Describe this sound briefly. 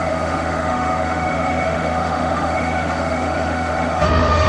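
Allis-Chalmers crawler tractors' GM Detroit Diesel two-stroke engines running steadily under load while pulling ploughs, with a steady whine over the engine note.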